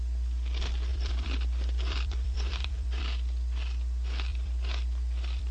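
Crunchy Orion Gorebab snack crackers being chewed with the mouth, a crisp crunch about every half second from about half a second in. A steady low hum runs underneath.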